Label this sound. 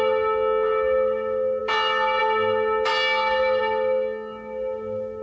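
church bell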